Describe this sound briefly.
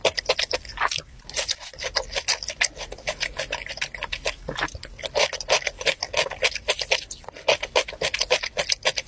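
Close-miked chewing and crunching of mouthfuls of rice, kimchi and pickled vegetables, with wet mouth clicks.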